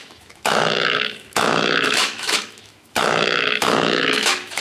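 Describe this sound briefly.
DP12 double-barrel pump-action 12-gauge shotgun firing Aguila 1¾-inch minishell buckshot: about twenty loud blasts in quick clusters with short pauses between, each echoing and dying away. The short shells are feeding and firing without a failure.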